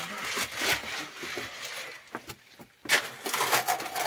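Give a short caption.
A shovel scraping and turning a gravel and cement mix in a mortar trough as concrete is mixed by hand.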